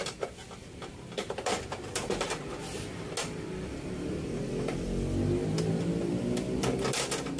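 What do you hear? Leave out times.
Plastic frame of a 32-inch LED TV panel clicking and snapping as its clips are worked loose by hand: a run of irregular sharp clicks, some in quick clusters.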